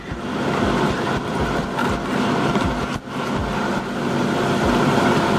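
Steady rumbling noise of a sailing yacht under way, with a faint steady hum running through it.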